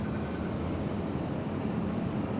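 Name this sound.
street traffic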